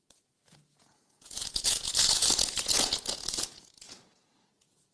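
Packaging crinkling and crackling for about two seconds, starting about one and a half seconds in, then a couple of faint taps.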